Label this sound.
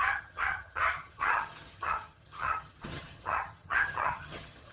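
dog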